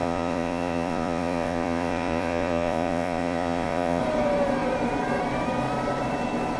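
VEVOR diode laser engraver cutting wood: the gantry's stepper motors whine, their pitch rising and falling in slow arcs as the laser head speeds up and slows down along the cut contour, over a steady machine hum.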